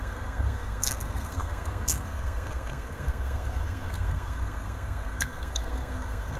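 Close-miked chewing of a mouthful of rice and balado fish roe, with a few sharp wet mouth clicks, over a steady low hum.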